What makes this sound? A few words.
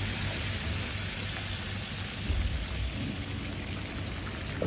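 frying fish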